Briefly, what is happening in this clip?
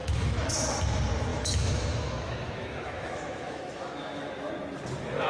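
Basketball being bounced on an indoor court floor.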